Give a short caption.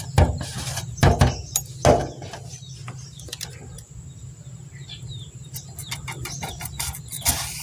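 Handling knocks and rubber rubbing on a balloon.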